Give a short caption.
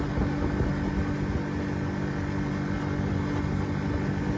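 Small outboard motor running steadily, pushing an aluminum jon boat along, with a constant rush of wind and water.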